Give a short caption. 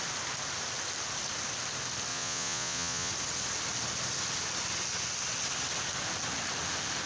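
Heavy rain pouring steadily onto a flooded road and standing water, a dense even hiss.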